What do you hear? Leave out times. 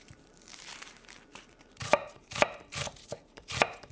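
Chef's knife cutting a shallot on a bamboo cutting board: spaced groups of knife strokes on the wood.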